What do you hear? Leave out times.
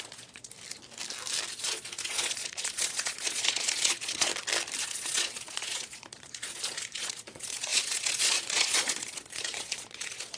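Trading-card pack wrappers being torn open and crinkled by hand, in irregular bouts of crackling.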